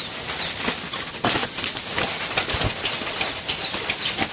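Outdoor ambience: small birds chirping over a steady high hiss, with the crackle of a wood fire burning under a pot of water and a few louder knocks around the middle.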